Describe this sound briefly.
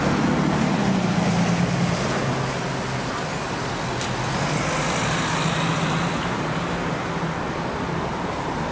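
Mercedes-Benz articulated tanker lorry's diesel engine running at low revs as it waits at a junction and moves off, with passing car traffic and tyre noise on a wet road.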